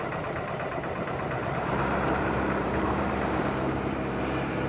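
Tractor engine running steadily, a little stronger from about two seconds in.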